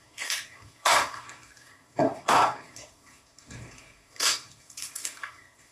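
Hen's eggs being cracked open into a plastic mixing bowl: a series of sharp shell cracks, the loudest about one and two and a half seconds in, with a few smaller crackles of shell near the end.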